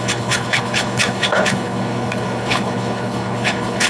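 Small metal parts of a Kerzel model engine's valve train clicking and ticking irregularly as they are handled and turned by hand, with one sharper click about one and a half seconds in. A steady faint hum runs underneath.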